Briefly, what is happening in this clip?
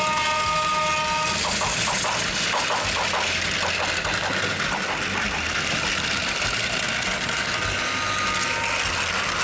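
Battery-powered Plarail toy trains running on plastic track: a steady whirring of their small motors and gearboxes.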